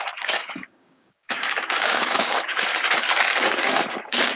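Thin plastic bag crinkling and rustling as it is handled and opened to unwrap glass jars. There are a few short crackles at first, then dense, continuous crinkling from about one and a half seconds in.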